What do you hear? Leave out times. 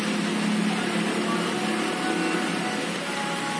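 Railway track-recording car (KUJR) running its engine as it moves slowly past.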